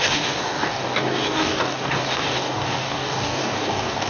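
Portable butane camp stove burning under a foil-covered pot of oil and popcorn kernels: a steady hiss with oil sizzling in the pot and a few light ticks.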